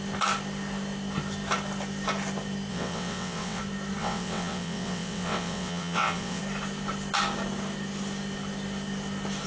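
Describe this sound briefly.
Mawa-and-flour dough being kneaded by hand in a steel plate: faint rubbing with a few sharp clicks against the metal.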